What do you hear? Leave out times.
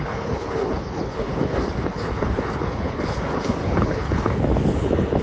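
Passenger train running at speed, heard from an open coach doorway: steady rolling noise from the wheels on the rails, with a continual irregular clatter of wheel-on-rail clicks.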